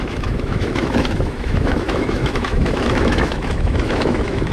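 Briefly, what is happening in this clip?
Wind buffeting a mountain bike's on-board camera microphone, with a steady rumble and many small clicks and knocks from the bike rolling over rough ground.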